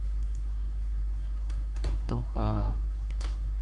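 A handful of scattered, sharp computer mouse and keyboard clicks over a steady low electrical hum.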